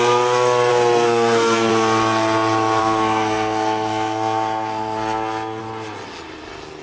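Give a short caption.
The RCGF 55cc two-stroke gas engine of a giant-scale RC aerobatic plane in flight.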